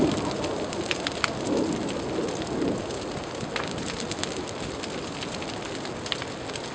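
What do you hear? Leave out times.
Flames burning through palm fronds and pine foliage: a steady rushing with frequent sharp crackles and pops.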